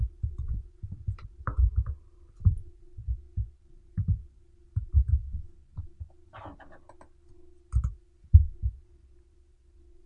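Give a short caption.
Computer keyboard and mouse in use: irregular dull taps and clicks of keys and mouse buttons while commands are selected, copied and entered into a terminal, over a faint steady hum.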